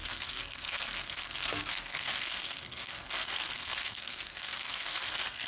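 Clear plastic bag crinkling and rustling as hands handle it and pull a toy out of it, an irregular stream of small crackles with no pauses.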